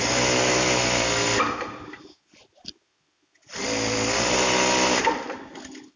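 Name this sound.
sewing machine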